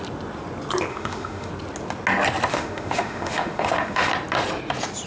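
Irregular light clicks and taps, with a faint high chirping near the end.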